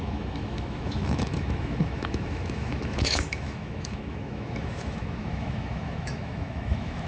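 Handling noise of a smartphone being lifted off its holder and moved about: rubbing and scattered small clicks, with one louder knock a little over three seconds in.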